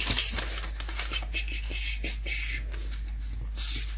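A square of origami paper being folded and creased by hand on a table: several short papery rustles and scrapes over a steady low hum.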